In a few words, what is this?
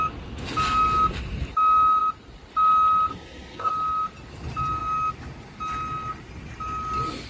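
backup alarm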